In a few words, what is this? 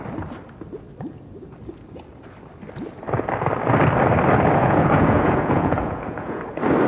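rumble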